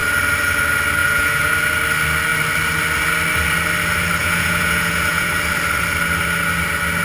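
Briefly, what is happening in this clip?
Ski-Doo touring snowmobile's engine running steadily at cruising speed on a groomed trail, heard from the rider's seat.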